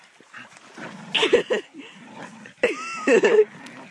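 Staffordshire bull terrier making two short bursts of excited vocal noise while tugging on a boat's rope in its jaws, about one and a half seconds in and again about three seconds in.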